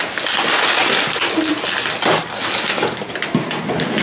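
Scattered light clicks, taps and rustles of hands working around a metal springform cake pan on a tabletop.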